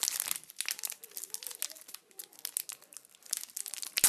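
Foil Pokémon booster-pack wrapper crinkling and crackling in the hands as it is worked at to tear it open, with a louder crackle about four seconds in.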